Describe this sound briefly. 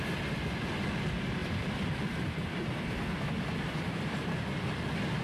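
Mixed freight train of tank cars, gondolas and container flats rolling past at speed close by: a loud, steady rumble of steel wheels on the rails.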